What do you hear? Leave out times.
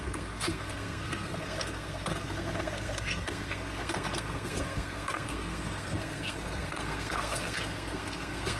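Scattered light clicks and taps as hands and a pry tool work on a Bluetooth speaker's plastic housing.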